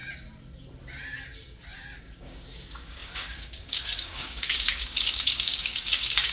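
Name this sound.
bird, water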